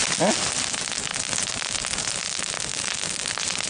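A peatland brush fire crackling and popping, with dense, irregular snaps that go on without pause.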